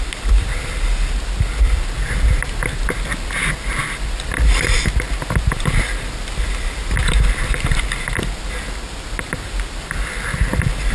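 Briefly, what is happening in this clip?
Skis cutting and swishing through deep powder snow, with many irregular knocks and clicks and a steady low rumble underneath.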